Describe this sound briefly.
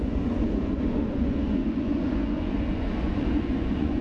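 Airbus A320's twin IAE V2500 turbofan engines at takeoff thrust on the takeoff roll: a loud, steady jet roar.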